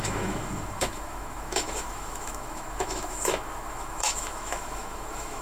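A few light, scattered clicks and taps from small plastic ink pads being picked up and handled, over a steady low hum.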